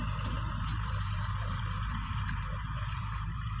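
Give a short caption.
Shallow river water sloshing and splashing around men wading as they haul a seine net, over a steady low rumble.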